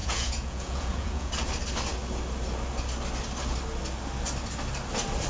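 SRT diesel train running slowly along the track, heard from on board: a steady low engine rumble with the wheels clicking over the rail joints every second or so.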